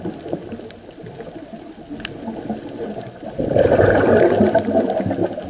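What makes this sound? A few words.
scuba bubbles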